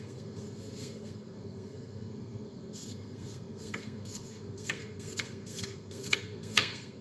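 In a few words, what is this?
knife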